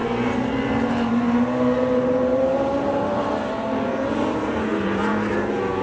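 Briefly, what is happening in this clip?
Several dwarf cars, small motorcycle-engined race cars, racing on a dirt oval: many engines overlap, each rising and falling in pitch as the drivers get on and off the throttle through the turns.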